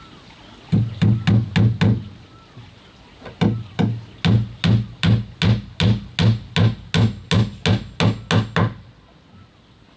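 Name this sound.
hammer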